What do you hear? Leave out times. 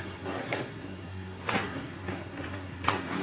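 Plastic AC cleaning cover rustling and scraping in short, irregular bursts as it is tucked under the lower edge of a wall-mounted split air-conditioner indoor unit. A steady low hum sits underneath.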